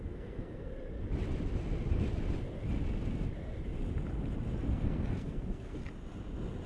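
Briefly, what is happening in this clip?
Wind buffeting the camera's microphone during paraglider flight: a loud, steady low rumble that swells and eases.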